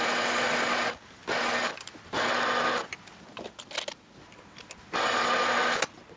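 Metal lathe running in sped-up footage while facing and center drilling a steel bar: a steady mechanical whirr with a low hum. It cuts out abruptly several times, once for about two seconds, as the lathe is stopped between cuts.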